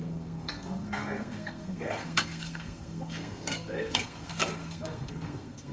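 Stainless-steel slotted skimmer scraping and clinking against steel pots as boiled carrots and potatoes are lifted out of the cooking water, with several sharp metal knocks, the loudest about two seconds in. A steady low hum runs underneath.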